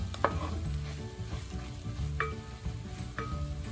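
Wooden spoon stirring onions, garlic and ginger frying in coconut oil in a metal pot, with a steady sizzle as coriander powder is sautéed in. A few sharp knocks of the spoon against the pot, the pot ringing briefly after some of them.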